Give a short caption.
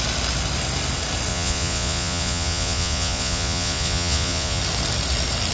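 Wire-feed arc welding: a steady crackle and hiss as weld is built up to fill a gap in the corner of a bulldozer blade.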